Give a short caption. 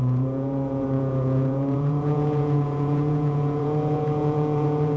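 Spec Racer Ford Gen3's four-cylinder engine, heard onboard, running at low, fairly steady revs in first gear.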